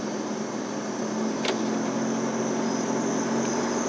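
A car picking up speed at low speed, heard from inside: steady engine hum and road noise, with a steady high-pitched whine over it. A single sharp click comes a little before halfway.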